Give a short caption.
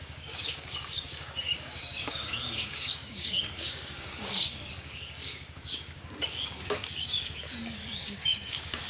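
Close-up eating sounds: wet chewing and lip-smacking of rice and chicken, a quick run of small clicks and squelches over a low steady hum.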